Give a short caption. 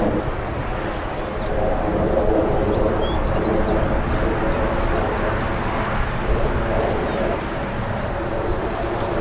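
Outdoor ambience: a steady low rumble with a distant engine hum that swells and fades, and small birds chirping now and then.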